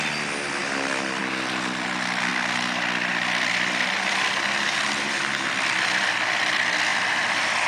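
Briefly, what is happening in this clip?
Antonov An-2's nine-cylinder radial engine and propeller running steadily as the biplane taxis on the grass.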